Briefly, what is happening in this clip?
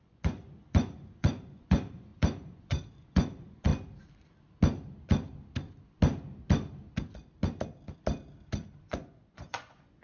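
Wooden pestle pounding spice paste and garlic in a wooden mortar.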